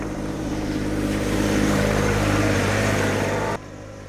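John Deere 1025R compact tractor's three-cylinder diesel engine running steadily while pushing wet snow with its front blade, growing louder as it comes closer, with a rising hiss of snow and blade over the pavement. Near the end the sound drops abruptly to a quieter, more distant engine.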